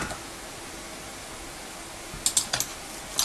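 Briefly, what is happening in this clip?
Scattered sharp clicks of a computer mouse and keyboard keys working software.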